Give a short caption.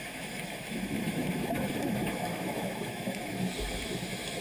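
Scuba diver breathing through a regulator underwater: a short hiss on each inhale.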